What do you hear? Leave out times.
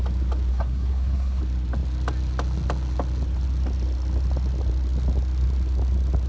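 A motorboat's engine running steadily under way, a loud, even low drone.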